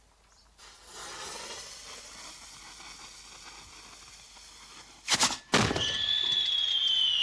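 Firework mortar being fired with gunpowder: the lit fuse hisses steadily for about four seconds, then two sharp bangs as the charge goes off and the shell is blown out of the tube, followed by a high whistle that slowly falls in pitch.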